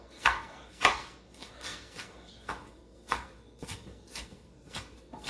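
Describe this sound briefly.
Kitchen knife rough-chopping spinach, ham and cheese on a wooden cutting board.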